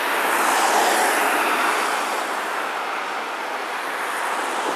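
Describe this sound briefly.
Road traffic on a wide city street.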